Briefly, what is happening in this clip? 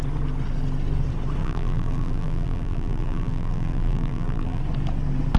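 Small outboard motor running steadily at low trolling speed, a constant low hum under wind and water noise.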